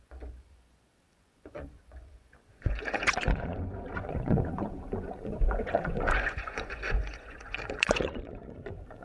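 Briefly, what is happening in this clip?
A sea kayak capsizing and rolling back upright.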